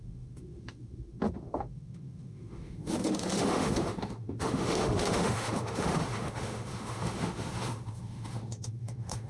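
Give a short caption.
Fabric cab curtains being pulled open along their track: several bursts of sliding and rustling over a steady low hum.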